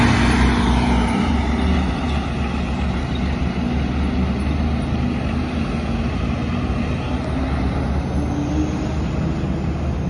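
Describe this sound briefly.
Pierce fire engine pulling out of the station and driving past.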